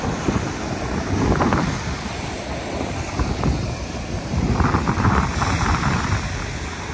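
Wind buffeting the microphone over the wash of ocean surf breaking on the beach, with a deep rumble that swells a little about four and a half seconds in.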